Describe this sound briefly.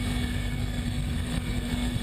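Onboard sound of a Compass 7HV electric RC helicopter in flight: a steady high drivetrain whine over the rush of the rotor blades and wind.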